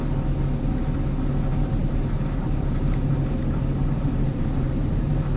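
Car engine idling, a steady low hum heard from inside the cabin.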